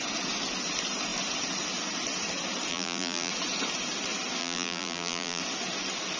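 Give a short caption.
Mutton liver (kaleji) pieces sizzling steadily as they fry in hot ghee in a frying pan.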